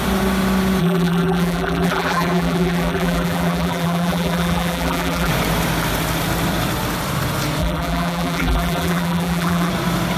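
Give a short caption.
Diesel engine of a JCB Teletruk TLT35D 4x4 telescopic forklift running as the machine drives around.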